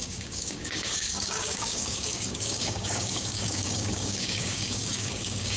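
Water from a garden hose nozzle spraying and splashing over a car's engine bay, rinsing away spilled coolant. The spray picks up about a second in and then runs steadily.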